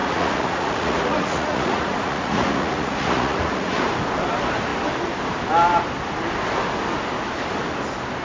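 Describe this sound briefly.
Wind buffeting the microphone over a murmur of passengers' voices on an open deck.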